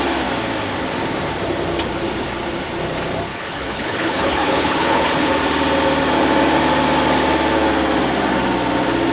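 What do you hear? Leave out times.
Street traffic.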